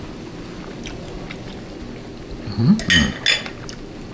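Cutlery clinking twice against tableware about three seconds in, the first clink ringing briefly. A short hummed 'mm' comes just before it.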